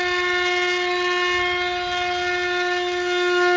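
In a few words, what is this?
conch shell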